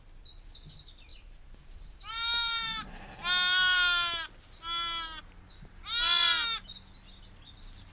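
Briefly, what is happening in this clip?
Sheep and newborn lambs bleating.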